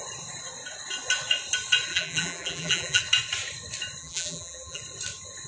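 Stick-welding arc from a 2 mm electrode on a Daiden MIGi 130 in MMA mode, being struck against a steel frame: a quick run of sharp crackles, about five a second, starting about half a second in, then a few single snaps later on.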